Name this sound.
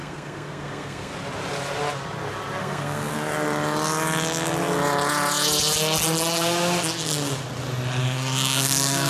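race car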